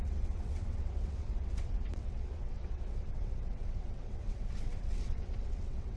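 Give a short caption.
Double-decker bus's diesel engine idling steadily, a deep low rumble, with a few short faint hisses from the bus or passing traffic.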